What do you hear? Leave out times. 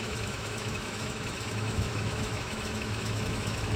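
John Deere tractor and round baler baling hay: a steady low engine drone with the baler's machinery running.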